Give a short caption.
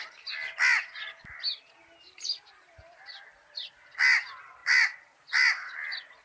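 Crows cawing in runs of short, loud calls, with smaller birds chirping faintly between them.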